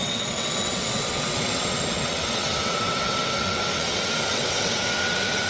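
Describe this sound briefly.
Bell 407 helicopter's Rolls-Royce 250 turboshaft starting up.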